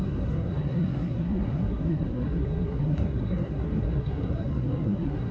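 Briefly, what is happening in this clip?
Cabin noise inside an Airbus A320 pulling into the gate: a steady low rumble from the engines at idle, with a faint steady high whine.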